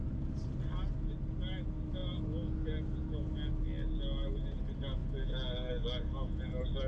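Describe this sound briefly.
Engine running at a steady drone, with two constant hum tones over a low rumble. Short patches of faint voices come through it a few times.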